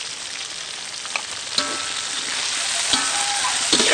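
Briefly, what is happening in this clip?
Raw meat pieces and minced garlic sizzling in hot oil in a wok, stirred with a metal spatula that scrapes and clanks against the pan.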